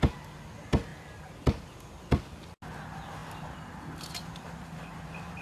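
Long wooden pestle pounding rice in a wooden mortar: four heavy thuds about 0.7 seconds apart. Then, about halfway through, it turns much quieter, with a faint soft patter of rice grains poured from a metal plate into the mortar.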